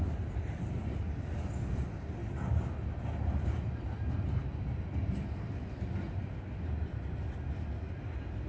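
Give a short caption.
Freight train of covered hopper and tank cars rolling past close by: a steady low rumble of steel wheels on rail.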